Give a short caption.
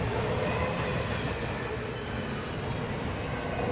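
Double-stack intermodal container cars rolling past close by: a loud, steady rumble of steel wheels on rail with clickety-clack over the rail joints, and thin squealing tones from the wheels coming and going.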